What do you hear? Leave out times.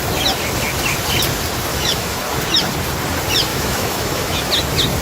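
Small birds chirping.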